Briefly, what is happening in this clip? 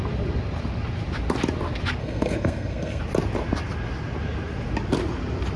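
Tennis rally: a ball struck back and forth with rackets.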